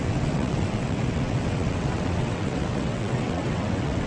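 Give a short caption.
Artificial waterfall pouring from the underside of a road bridge into a canal: a steady, even rush of falling water splashing onto the water surface.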